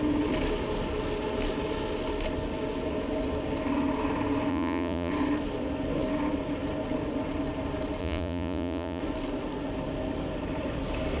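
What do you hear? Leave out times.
Road traffic noise heard from a moving bicycle.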